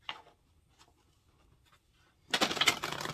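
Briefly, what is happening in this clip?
Tarot deck being riffle-shuffled by hand on a table.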